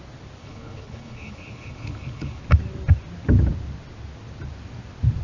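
A few knocks and thumps against a kayak hull as a redfish is landed and handled aboard, the loudest about three and a half seconds in, over a low rumble of wind. A faint run of high chirps sounds in the first half.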